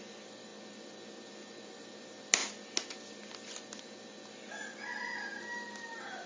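A metal spoon clicks twice in quick succession as chopped kiwi is spooned into a loaf pan, then a long pitched animal call rings out in the background for nearly two seconds, drooping at its end.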